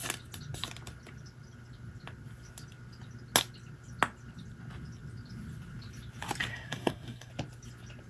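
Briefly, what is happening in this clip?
Hands working lace, fabric and a glue bottle on a cutting mat: scattered small clicks, taps and rustles.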